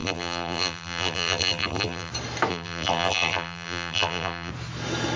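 Wrench clinking and tapping on the fuel line fitting as the line is tightened onto a diesel fuel transfer pump: irregular sharp metallic clinks, with a short rasping scrape near the end, over a steady low hum.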